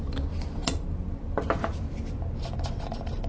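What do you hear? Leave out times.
Irregular small metal clicks and taps of hand tools and parts being handled while an old, rusty air stapler is taken apart.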